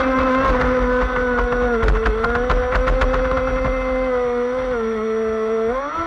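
RC speedboat's motor running with a steady whine that sinks in pitch about four and a half seconds in and climbs again a second later as the throttle changes, with water slapping and splashing against the hull.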